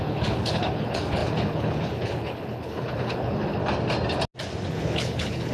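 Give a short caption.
Narrow-gauge joy train running along its track, heard from aboard: a steady rumble with continuous clickety-clack of the wheels over the rails.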